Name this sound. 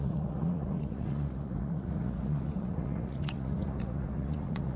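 motor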